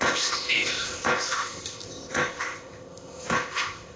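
Sharp kitchen knocks, five in all about a second apart, each with a short ringing tail, like utensils striking dishes.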